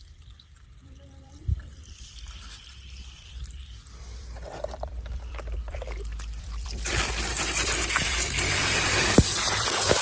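A stream of water pours and splashes onto a plastic toy car in grass, starting loud about six and a half seconds in and running steadily. Before it there are quiet handling noises, with a single knock about one and a half seconds in.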